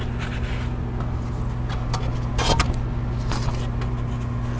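Steady low electrical hum of room noise, with a few faint taps and rustles of objects being handled on the table around the middle.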